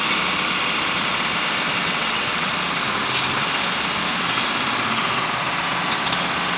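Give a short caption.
Massey Ferguson tractor engine running steadily.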